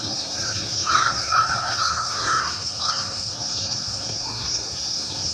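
Birds calling outdoors, with a run of louder harsh calls from about a half to three seconds in, over a steady high-pitched insect drone.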